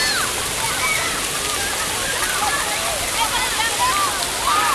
La Villette, Paris, France - Kids playing in the Fountain
Fontaine place de la Rotonde de la Villette, Paris, (Jaurès)
Kids playing in the fountain on a hot summer day.